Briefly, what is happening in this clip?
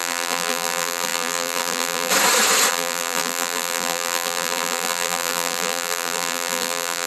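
A small waterfall, about four feet high, spilling over rocks into a pool.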